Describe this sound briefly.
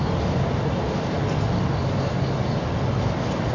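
Steady outdoor background noise: a low, even rumble with hiss over it, and a faint high chirp repeating evenly throughout.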